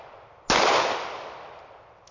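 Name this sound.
pistol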